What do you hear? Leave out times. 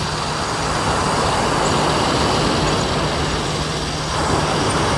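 Ocean surf breaking on a sandy beach.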